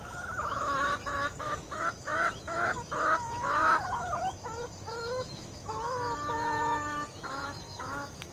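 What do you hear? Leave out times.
Domestic chickens clucking in repeated short runs.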